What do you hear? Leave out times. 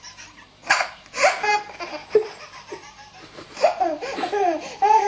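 A baby laughing hard in repeated bursts of belly laughs, with short gaps between them.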